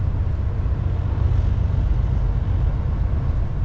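Semi truck's diesel engine idling: a steady low rumble.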